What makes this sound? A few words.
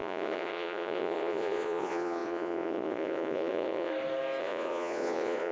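racing sidecar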